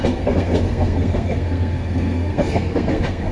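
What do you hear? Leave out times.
Passenger train running, heard from inside the coach: a steady low rumble with the clickety-clack of the wheels over the rail joints.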